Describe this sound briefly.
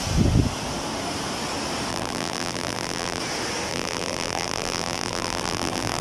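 Sea surf breaking and washing onto a sandy beach as a steady hiss.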